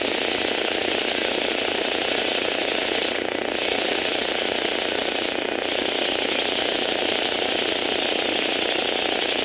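Lego Technic four-wheel-drive car's small electric motor turning its plastic gear train and chain, a dense gear rattle with a higher whine on top. The whine drops out briefly twice, about three and five seconds in.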